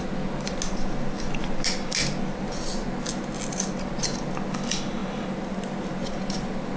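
Small plastic phone body-shell and chrome trim parts being handled and pried apart by hand: a scattering of sharp clicks and light scrapes, the loudest pair about one and a half seconds in.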